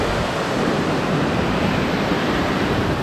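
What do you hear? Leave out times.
Mountain torrent rushing as steady loud water noise, with wind buffeting the microphone.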